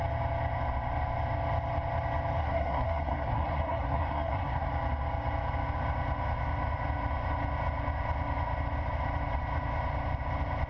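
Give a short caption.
Ural sidecar motorcycle's flat-twin engine running steadily at cruising speed, mixed with wind and road noise. The engine note drifts only slightly in pitch.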